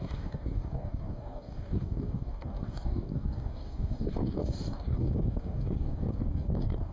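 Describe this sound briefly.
Wind buffeting the microphone.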